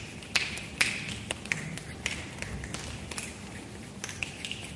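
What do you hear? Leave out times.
Choir making sparse, irregular finger snaps and clicks scattered across the ensemble with no steady beat, as the texture of a choral text-score piece.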